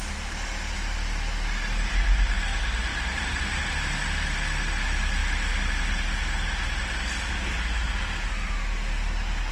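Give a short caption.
Diesel multiple unit's underfloor engine running with a steady low rumble.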